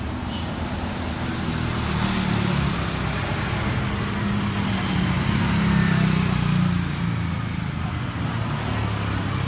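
Street traffic noise, with a motor vehicle's engine hum growing louder over a few seconds and then fading as it passes close by.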